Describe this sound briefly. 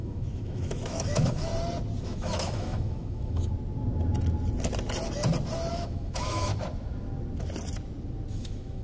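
Banknote acceptor of a Bitcoin ATM drawing in paper notes.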